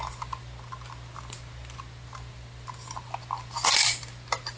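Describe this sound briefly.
Clear plastic photocard sleeves and a hard clear plastic case being handled.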